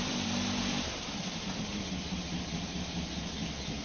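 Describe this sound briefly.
Circular sawmill running, its engine at a steady pitch.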